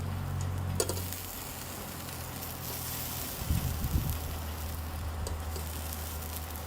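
Chicken tikka pieces on metal skewers sizzling faintly as they grill on a wire rack over an electric ceramic cooktop, over a steady low hum. A sharp click comes about half a second in, and a few soft knocks about three and a half seconds in.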